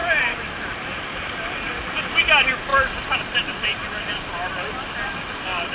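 Steady rush of whitewater from a river rapid, with snatches of people talking over it.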